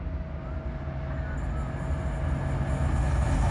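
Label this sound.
freight train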